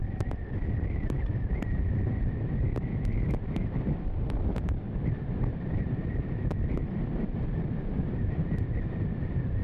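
Vespa scooter running steadily at road speed, its engine rumble mixed with wind rushing over the microphone, a steady high whine, and scattered sharp ticks.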